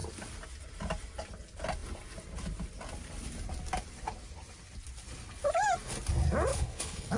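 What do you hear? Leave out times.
Three-week-old Great Pyrenees puppies play-fighting in pine wood chips.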